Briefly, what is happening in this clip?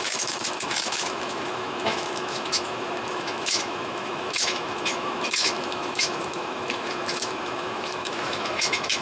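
Light clicks and rustles of a 3D printer's wiring being handled, as small plastic cable connectors are sorted and fitted to its control board. The clicks come in irregular clusters.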